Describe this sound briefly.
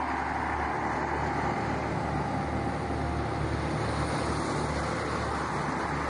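SNCF TER Normandie regional multiple unit's engines running steadily at the platform.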